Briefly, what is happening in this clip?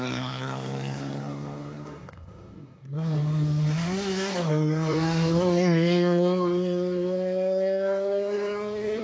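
Rally car engines at high revs as the cars pass on a tarmac stage, in separate edited clips. First a Renault Clio rally car.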